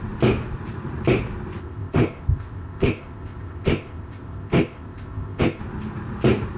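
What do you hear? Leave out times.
Jump rope turning.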